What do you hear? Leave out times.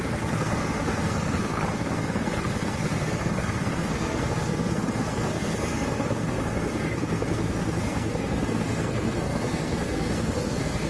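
Military helicopters, a UH-60 Black Hawk and a UH-1 Huey, running on the ground with rotors turning: a steady, loud turbine whine and rotor chop ahead of take-off.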